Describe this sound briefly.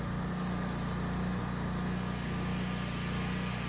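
Generac 15,000-watt portable generator's engine running steadily at constant speed. It is powering the house, with the central air conditioner's compressor not yet started.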